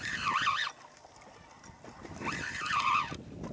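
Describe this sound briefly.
Spinning reel being cranked in three spells as a fish is reeled up, its gears whirring with a pitch that rises and falls with the cranking speed.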